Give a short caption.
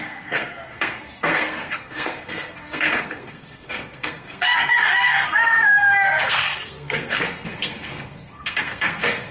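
Stanley aviation snips snipping red pre-painted sheet-metal gutter in short, sharp cuts.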